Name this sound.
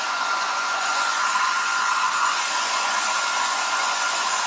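hair dryer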